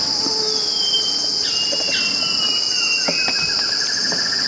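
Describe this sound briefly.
Steady high-pitched insect chorus of tropical forest.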